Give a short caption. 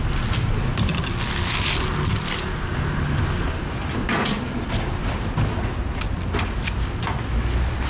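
A large kitchen knife slicing the peel off pineapples, making irregular cutting strokes.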